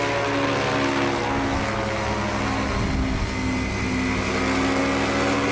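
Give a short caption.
Paramotor engine and propeller droning as a powered paraglider flies close overhead.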